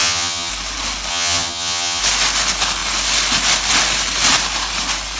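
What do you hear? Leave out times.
Thin plastic bag crinkling and rustling in irregular crackles as small hands pull at its knotted handles.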